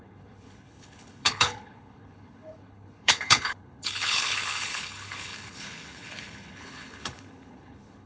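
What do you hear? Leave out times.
Kitchen handling sounds during cooking: utensils and dishes clicking and knocking.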